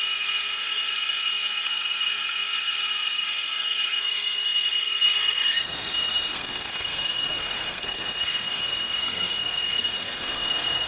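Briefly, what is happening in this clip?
Wood lathe running with a steady high whine while a hand-held chisel cuts the spinning wood, the cutting hiss coming and going as the tool is pressed in and lifted.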